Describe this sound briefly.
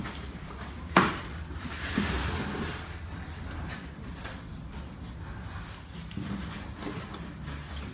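Handling noise from assembling a steel table-tennis table frame.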